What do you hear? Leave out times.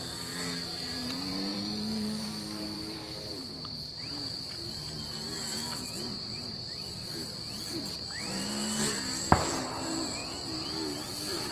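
Electric motor and propeller of a Twisted Hobbies Crack Yak foam 3D model plane, its pitch rising and falling over and over as the throttle changes through aerobatic manoeuvres. Under it runs a steady high chirr of night insects.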